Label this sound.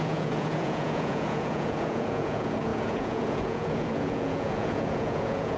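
train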